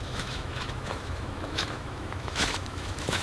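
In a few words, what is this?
footsteps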